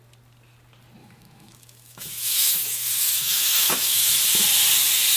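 About two seconds in, a loud sizzle starts suddenly as beef goes into a hot pan, then keeps frying steadily, with a couple of light knocks in it.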